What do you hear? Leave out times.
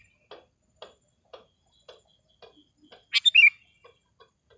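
Sooty-headed bulbul singing sharp and clear.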